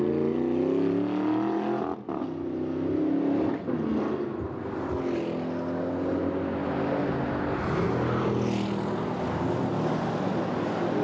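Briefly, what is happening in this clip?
Audi R8 with an aftermarket Larini exhaust accelerating hard on track. The engine note climbs repeatedly and breaks off sharply for a moment between gears, several times.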